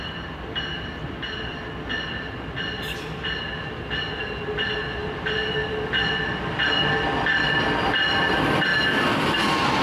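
Locomotive bell ringing steadily, about three strokes every two seconds, as a train approaches; the train's rushing running noise swells from about seven seconds in.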